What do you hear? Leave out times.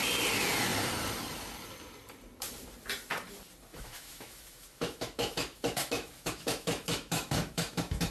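Countertop blender running on carrots for carrot juice.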